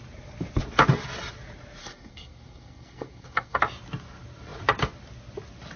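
Hands handling a small plastic toy dollhouse bed and its fabric blanket: scattered light clicks and taps. The loudest cluster of knocks comes about a second in, and a few lighter ones follow later.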